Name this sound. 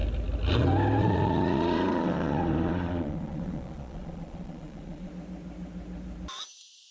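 car burnout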